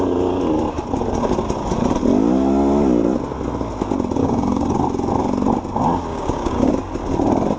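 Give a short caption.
Off-road dirt bike engine ridden on a rough trail, its revs rising and falling constantly with the throttle, with quick rising blips of revs here and there.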